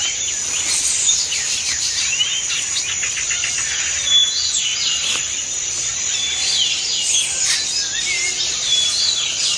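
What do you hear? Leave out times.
Tropical rainforest ambience: a steady high insect drone under many overlapping bird chirps and whistled calls.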